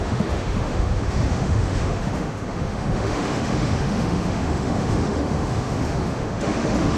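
Sea surf washing and splashing against shoreline rocks, a steady noisy wash, with wind buffeting the microphone.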